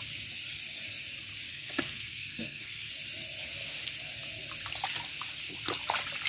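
Shallow muddy water trickling through a fishing net, a steady soft hiss, with scattered small splashes and clicks that become busier over the last few seconds.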